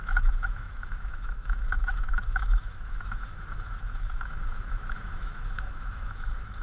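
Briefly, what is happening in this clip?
Mountain bike rolling fast down a rocky dirt trail: a steady rush of wind on a helmet-mounted camera microphone, with tyre rumble and frequent rattles and knocks as the bike hits rocks and bumps.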